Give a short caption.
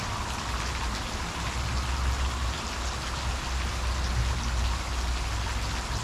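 Heavy-nap paint roller rolling water-thinned paint onto a textured stucco wall: a steady, even noise with no break, over a low hum.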